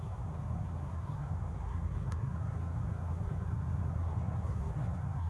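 A train's low, steady rumble, growing slightly louder as it approaches.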